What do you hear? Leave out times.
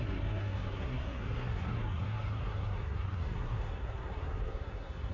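Honda Super Cub C125's 125 cc single-cylinder four-stroke engine picking up speed.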